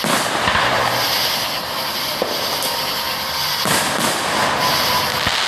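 Aerial fireworks shells bursting overhead: about half a dozen sharp bangs spaced a second or so apart, over continuous crackling.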